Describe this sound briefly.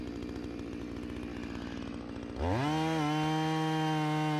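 Two-stroke chainsaw cutting firewood.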